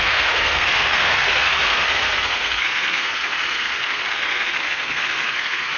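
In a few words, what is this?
applause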